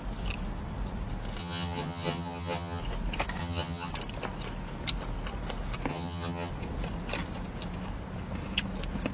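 Close-up eating sounds: chewing fried imperial rolls, with scattered small clicks and ticks, over a steady low vehicle rumble.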